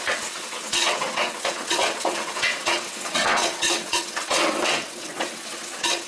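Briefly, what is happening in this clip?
Chopped onion and garlic frying in hot oil in a clay pot, sizzling loudly.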